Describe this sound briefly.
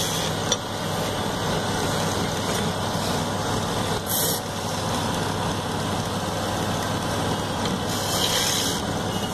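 Wood lathe running, with a hand-held chisel cutting into the spinning wooden sofa leg: a steady mix of machine hum and wood being scraped.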